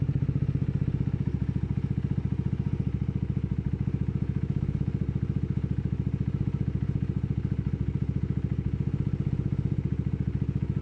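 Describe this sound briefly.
KTM RC390 single-cylinder engine idling steadily through an aftermarket Akrapovic-branded slip-on exhaust.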